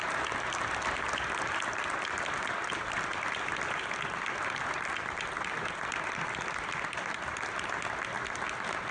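Audience applauding steadily, many hands clapping at once, for the piano soloist's bow at the end of a performance.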